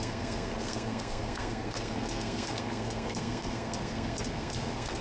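Grated cucumber and onion being mixed with chutney in a bowl: light, irregular clicks, several a second, over a steady low hum.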